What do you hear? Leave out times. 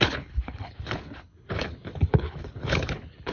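Tissue paper rustling and crinkling in irregular bursts as it is folded back by hand, with a few light knocks of handling.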